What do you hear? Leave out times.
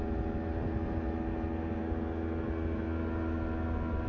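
Outboard motor running steadily at high speed, pushing the boat fast enough to throw a wide wake, its engine tone even throughout over a rush of water and wind.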